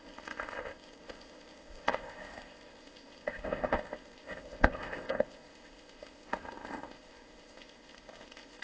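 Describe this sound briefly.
Underwater sound picked up by the speargun camera: a run of sharp clicks and knocks and short bursts of bubbling, rushing water as the freediver moves and handles the gun.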